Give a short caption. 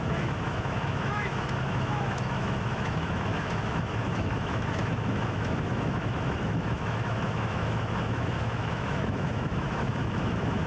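A vehicle engine running steadily close by, with wind buffeting the microphone.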